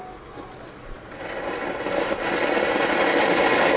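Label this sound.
firework fountain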